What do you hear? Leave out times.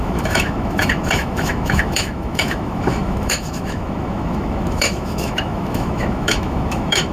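A kitchen knife chopping green bell pepper on a plate, its blade clicking sharply and irregularly against the plate.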